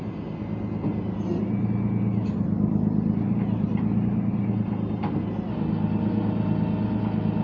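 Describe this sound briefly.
Large truck engine running steadily.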